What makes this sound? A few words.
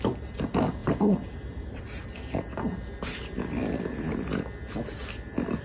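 dog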